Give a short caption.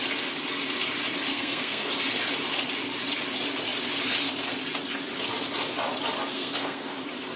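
Water spraying steadily from a handheld shower head onto a dog's wet coat, rinsing it.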